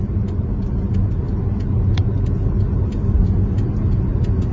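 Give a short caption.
Steady low road rumble of a car driving on a highway, heard from inside the cabin.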